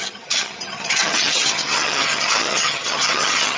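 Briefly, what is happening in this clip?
Steel clanking and clinking in a metal workshop: steel sheet being handled and a power press punching round steel sprocket blanks, with blanks clattering onto one another. The impacts come thick and irregular.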